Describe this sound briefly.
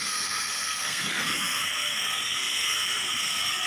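TIG welding arc on thin stainless steel pipe, giving a steady hiss.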